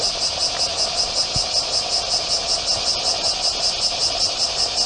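Insects chirring steadily in a fast, even pulsing rhythm, with one soft thump about one and a half seconds in.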